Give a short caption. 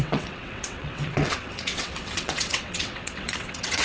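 Foil wrapper of a trading-card pack crinkling and tearing as it is opened by hand, with the rustle of a card in a clear plastic holder being pulled out and handled.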